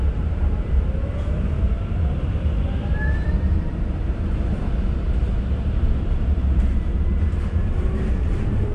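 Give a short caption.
Ride noise inside a moving city bus: a steady low rumble of engine and tyres on the road, with slowly rising whines as the bus picks up speed.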